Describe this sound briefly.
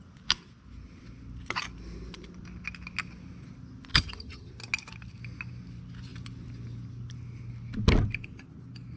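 Small metal clicks and clinks of hand tools and air-line fittings being handled and worked, scattered irregularly over a steady low hum.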